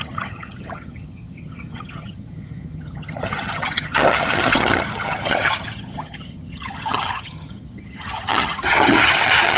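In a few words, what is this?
water splashing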